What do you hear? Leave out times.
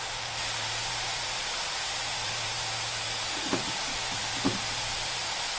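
Laptop cooling fans running as a steady whooshing hiss while the Intel Core i7-11800H is held at full Cinebench R23 load at about 95 °C, the temperature at which it throttles.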